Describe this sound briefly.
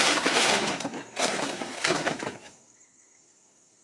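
A steel shovel scraping and scooping white rock out of a pickup bed.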